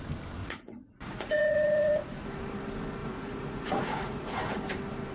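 A Macintosh SE being switched on: a sharp click about half a second in, then its single startup beep, a steady tone about two-thirds of a second long. The machine then keeps up a steady low hum, with a couple of faint clicks.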